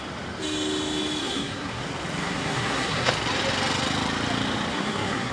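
Road vehicle noise outside, swelling in the second half as a vehicle passes close by, with a steady two-note tone lasting about a second near the start.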